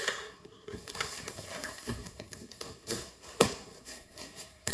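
Cardboard box being opened and handled on a wooden table: scattered taps, scrapes and rustles, with a sharp knock near the end.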